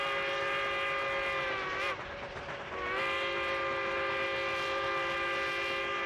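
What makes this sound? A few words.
steam locomotive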